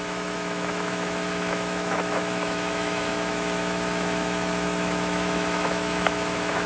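Steady electrical hum and hiss of an open air-to-ground radio channel between transmissions, with a few faint clicks.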